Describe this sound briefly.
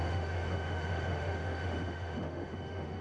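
Diesel locomotives, an EMD GT22 and a Materfer MTF3300, running with a steady low drone and a whine as the train pulls slowly away.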